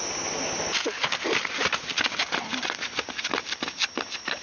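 Quick, irregular footfalls of several children running on a dirt road close by, starting about a second in.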